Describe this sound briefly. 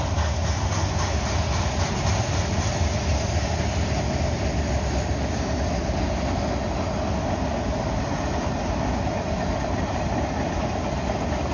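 Freight cars of a long mixed manifest train rolling past close by: steel-coil cars, boxcars and covered hoppers, their steel wheels running on the rails in a steady, loud noise.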